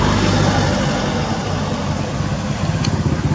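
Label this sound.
vehicle engine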